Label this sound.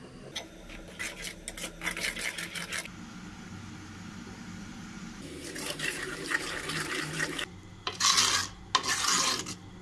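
ladle stirring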